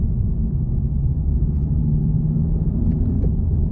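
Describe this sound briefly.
Honda Civic Type R's 2.0-litre turbocharged four-cylinder engine and road noise heard from inside the cabin while driving.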